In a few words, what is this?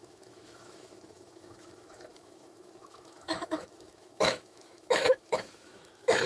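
voice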